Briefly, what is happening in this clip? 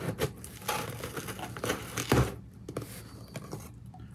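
A cardboard shipping box opened by hand: fingers scratching and picking at the cardboard while the packing tape is peeled and torn from the top flaps. Several sharp taps or knocks.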